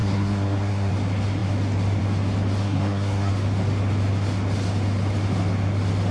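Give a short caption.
A boat engine's steady low drone with a constant deep hum, over an even hiss of water and wind.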